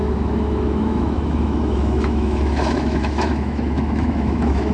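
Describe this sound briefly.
JCB 205 tracked excavator's diesel engine running steadily under work, with a few knocks and thuds as the bucket digs and dumps soil.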